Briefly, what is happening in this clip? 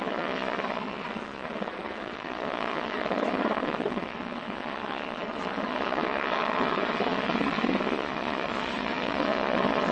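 A military UH-60 Black Hawk helicopter flying overhead, its rotor and engine noise steady throughout and rising and falling in loudness several times as it circles, with some voices underneath.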